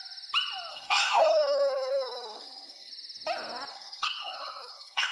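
A small dog howling and yelping: about six calls that jump up and slide down in pitch, the longest a drawn-out howl about half a second in. A steady high trill runs behind them.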